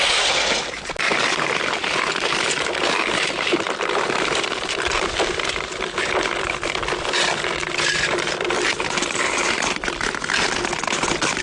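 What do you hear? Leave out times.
Skate blades gliding and scraping over rough, frost-covered natural lake ice, giving a dense run of fast crackles and scrapes over a steady hiss.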